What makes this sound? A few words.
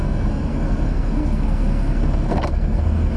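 car, camera shutter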